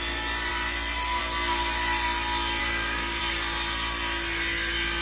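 Steady hiss of auto-shop equipment running, with a low hum underneath.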